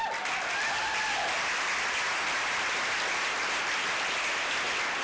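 Audience applauding loudly and steadily, with a few voices whooping and cheering in the first second or so.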